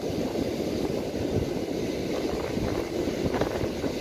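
Strong wind buffeting the phone's microphone: a dense, low rumble that flutters without a break.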